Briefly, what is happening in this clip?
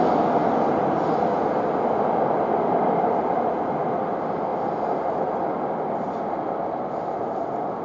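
Hayabusa shinkansen train pulling out of the station: a steady rushing rumble that slowly fades as it leaves.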